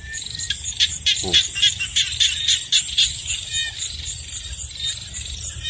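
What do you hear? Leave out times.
Frogs and insects calling together: a steady, high pulsing insect trill, with frogs calling over it again and again.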